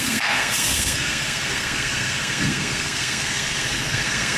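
Automatic CNC glass cutting machine running with a steady mechanical noise; about half a second in comes a sharp click, followed by a short hiss.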